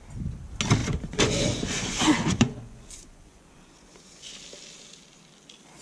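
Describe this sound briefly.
Galvanized steel trash-can lids and bins clattering and scraping as they are opened and handled, in several bursts of metallic knocks, with a rush of chicken feed being scooped out and poured into a plastic feeder.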